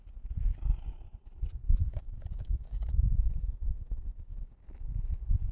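Uneven low rumbling and buffeting on a clip-on microphone, with a few faint knocks and rustles as soil and plastic pots are handled.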